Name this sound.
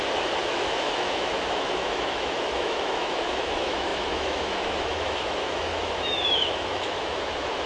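outdoor ambience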